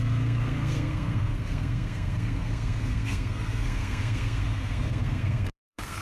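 Steady low engine-like rumble with a faint hiss over it. It drops out abruptly near the end and comes back quieter.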